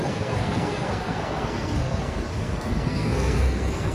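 Steady city street ambience: a low rumble of traffic.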